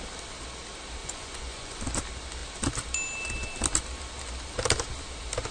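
Computer mouse and keyboard clicks, about half a dozen scattered ones, over a steady low hum. A brief high tone sounds about three seconds in.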